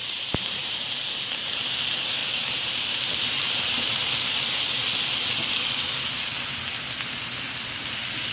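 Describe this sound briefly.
Shrimp, chicken breast and steak sizzling on an electric griddle, a steady hiss.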